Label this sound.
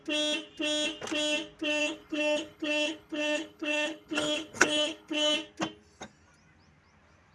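car alarm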